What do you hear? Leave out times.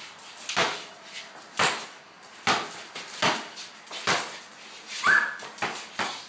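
Border collie barking and yipping in short bursts.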